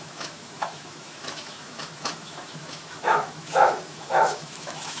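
A dozing laying hen makes three short, soft snoring sounds in a row, about half a second apart, a little past halfway through. Faint ticks and small rustles come and go around them.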